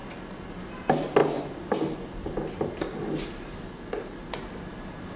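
White acrylic panels of a photo light box clacking and knocking together as they are slotted into place, with a run of irregular sharp knocks starting about a second in, the first two the loudest.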